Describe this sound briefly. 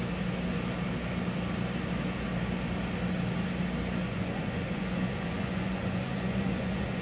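A steady low mechanical hum over a soft hiss, unchanging throughout, with no distinct knocks or calls standing out.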